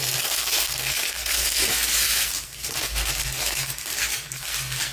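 Diamond painting kit packaging rustling and crinkling as it is handled and set aside, dying down near the end.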